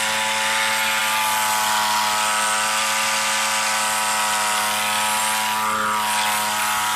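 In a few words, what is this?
sawmill engine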